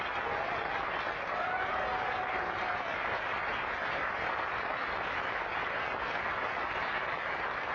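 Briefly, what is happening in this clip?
A church congregation applauding steadily.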